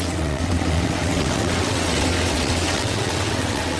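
A road vehicle's engine running steadily: a low, continuous rumble with traffic-like noise over it.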